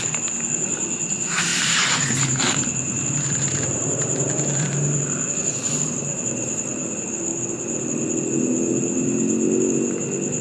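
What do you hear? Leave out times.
Crickets chirping: a continuous high, rapidly pulsing trill.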